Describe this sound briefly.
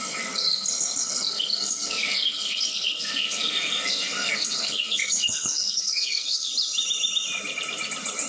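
A chorus of many birds chirping and calling at once, short rising and falling notes overlapping continuously, over a steady high insect hum.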